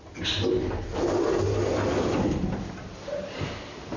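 Elevator doors opening on arrival at a floor: a mechanical sliding and rattling with a low hum that lasts about two seconds, then trails off.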